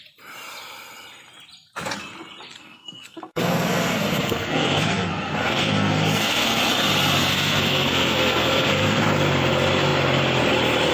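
Toyota Land Cruiser FJ40 hardtop's engine running hard under load as the truck, its bed full of oil palm fruit bunches, drives up a rutted muddy track. It comes in abruptly about three and a half seconds in, after quiet, and stays loud and steady with the engine note shifting.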